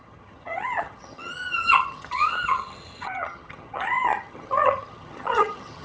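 Newborn Doberman puppy whimpering: a string of about nine short, high squealing cries, each rising and falling in pitch, beginning about half a second in.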